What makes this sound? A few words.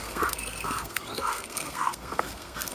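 dog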